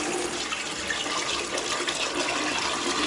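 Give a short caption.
A 1960 American Standard Cadet toilet with a tilt flush valve flushing.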